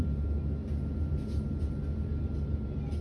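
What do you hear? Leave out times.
Solaris Urbino 18,75 electric hydrogen fuel-cell articulated bus standing with its doors open, its on-board systems running with a steady low drone and a faint steady high whine.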